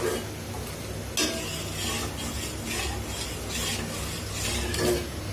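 Metal ladle stirring milk in a stainless steel pot, scraping the pot in soft swishes and scooping milk up and pouring it back, with one sharp clink of the ladle against the pot about one and a half seconds in. This is milk being stirred to blend in added curdled milk.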